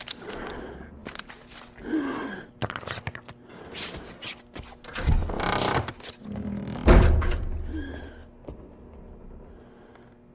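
A series of thuds and knocks, the loudest about seven seconds in.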